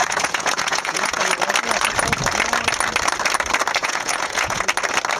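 A small group of people applauding, many hands clapping at once.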